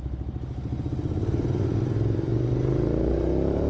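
Motorcycle engine running just after a cold start. About one and a half seconds in it gets louder and its pitch rises, then levels off and eases slightly near the end.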